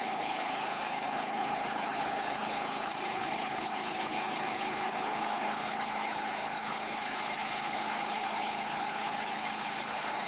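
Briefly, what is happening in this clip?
John Deere LX176 lawn tractor's 14 hp OHV engine running steadily while the tractor pushes a front plow blade through slush.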